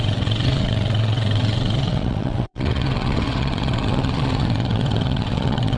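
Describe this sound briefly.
A small boat engine running steadily at an even speed.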